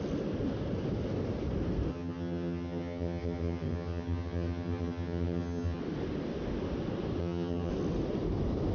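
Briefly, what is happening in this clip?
Rough ocean surf breaking and washing over a lava-rock shoreline, with wind buffeting the microphone.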